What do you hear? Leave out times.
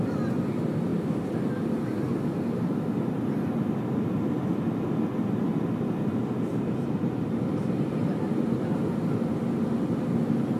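Steady cabin noise of an Airbus A320 in flight, heard inside the cabin at a window seat beside the wing engine.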